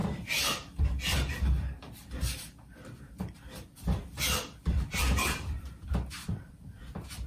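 Bare feet thudding and stepping on a wooden floor, mixed with short sharp swishing noises, from a shadowboxer repeating front teeps followed by a stepping jab and cross. The sounds come irregularly, about one to two a second.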